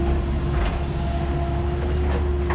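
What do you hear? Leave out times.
Excavator's diesel engine running steadily, heard from inside the cab.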